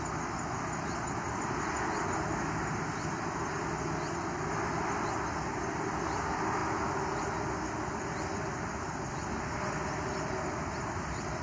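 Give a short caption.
Insects calling in the evening, a steady high-pitched trill with fast pulsing chirps beneath it, over a low steady background rumble.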